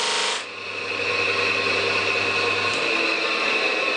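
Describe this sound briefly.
Bench grinder running with a steady whine while steel is held against its abrasive wheel.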